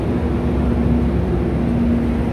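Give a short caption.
Steady low rumble of a vehicle engine running, with a hum that comes and goes and a couple of sharp clicks.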